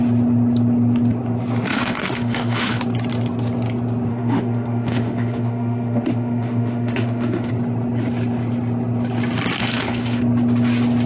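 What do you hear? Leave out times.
Groceries being unpacked onto a kitchen counter: plastic packaging crinkling in short bursts and sharp knocks as items are set down.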